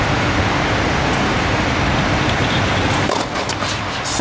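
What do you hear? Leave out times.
Tennis balls struck by rackets.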